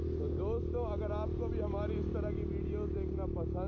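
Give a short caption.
Bajaj Pulsar 200NS single-cylinder engine running through an aftermarket Akrapovic exhaust while riding.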